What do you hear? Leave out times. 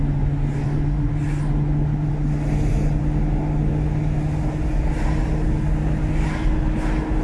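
BMW E39 535i's V8 engine and road noise while the car drives at a steady speed.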